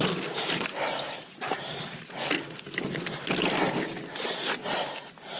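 Derailed mountain-bike chain being worked back onto the chainring by hand, with scattered metallic clicks and rattles from the chain and cranks. A person breathes hard throughout.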